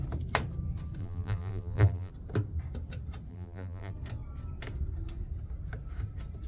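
Hands handling an LG front-loading washing machine's rubber door seal and drum: scattered clicks and light knocks, the loudest about one and a half seconds in, over a steady low background rumble.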